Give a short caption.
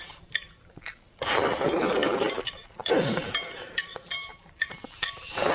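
Close-up eating of spicy glass noodles.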